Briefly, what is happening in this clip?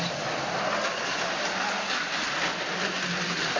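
Carrera Go 1/43 scale slot car running laps at high speed on a plastic track.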